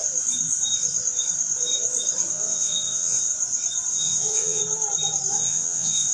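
A cricket trilling without a break: a steady, rapid, high-pitched pulsing, with a fainter insect call of short repeated notes at a lower pitch.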